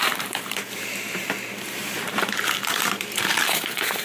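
Packing tape and cardboard crinkling and tearing as a heavily taped shipping box is pulled open by hand, in irregular crackles that are loudest a little after two and a half seconds in.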